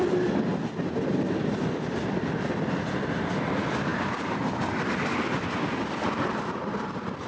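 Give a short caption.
Freight cars of a Union Pacific train rolling steadily past: a continuous rumble of steel wheels on rail, with faint repeated clacks.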